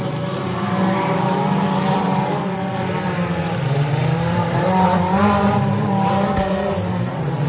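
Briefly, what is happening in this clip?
Engines of several figure-8 race cars running together on a dirt track, their overlapping pitches rising and falling as the cars accelerate and back off through the course.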